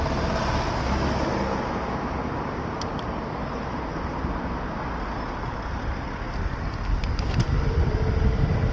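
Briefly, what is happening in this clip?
Road traffic: cars passing close by, the noise swelling and fading as each goes past.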